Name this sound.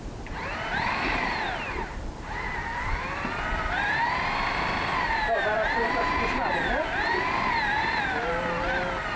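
singing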